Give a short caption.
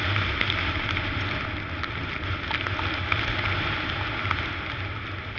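Skis running over snow with wind rushing past a helmet-mounted camera: a steady hiss over a low rumble.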